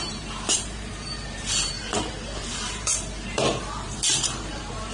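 Steel spoon stirring steamed rice-flour puttu in a stainless steel bowl, clinking against the bowl about six times at uneven intervals, loudest a little past halfway.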